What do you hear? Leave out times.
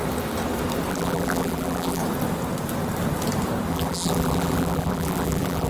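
Steak sizzling on a wire grate over charcoal in a tabletop ceramic grill.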